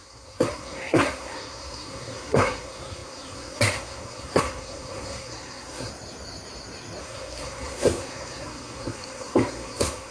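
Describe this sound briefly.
A steady high chirring of insects.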